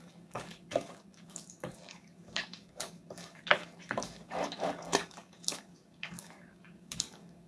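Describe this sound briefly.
Thick slime with chopped crunchy plastic pieces mixed in, stirred with a plastic spatula in a glass bowl.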